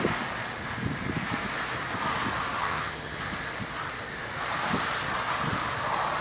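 Wind buffeting the microphone: a steady rushing hiss with irregular low thumps.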